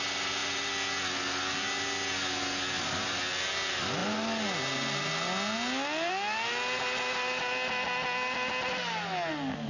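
Sport motorcycle engine revving hard during a burnout, its rear tyre spinning on asphalt. The revs dip, then climb steeply about halfway through, hold high for a couple of seconds and fall away near the end.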